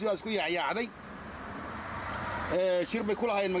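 A man talking, broken by a pause of about a second and a half filled with a rising hiss of noise, and then talking again.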